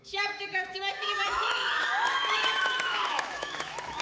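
An audience suddenly bursts into loud cheering and high-pitched screaming about a third of a second in, many voices shrieking at once and holding on, with some clapping.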